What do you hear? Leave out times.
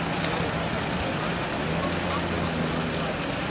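A fire engine's diesel engine and pump running steadily at high revs, a loud constant hum over a broad rush.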